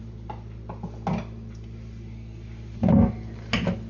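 A wire potato masher is pushed into boiled potatoes in a stainless steel pot, giving a soft thud with a metallic clink about three seconds in and a shorter one just before the end. A few faint ticks come before them.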